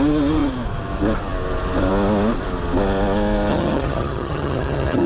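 KTM dirt bike engine under way, revving up and dropping back several times as the rider works the throttle along a dirt track.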